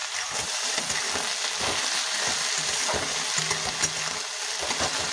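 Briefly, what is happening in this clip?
Sliced onions sizzling and crackling in hot mustard oil in an aluminium kadai, stirred with a spatula.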